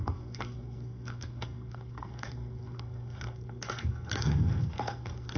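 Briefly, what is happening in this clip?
German shorthaired pointer chewing and crunching dog treats.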